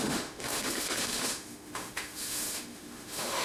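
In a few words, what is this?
plastic wrapping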